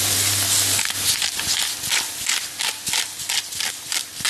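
Ground beef sizzling in a hot skillet, then from about a second in a spatula scraping and stirring it in the pan with short strokes, about three a second.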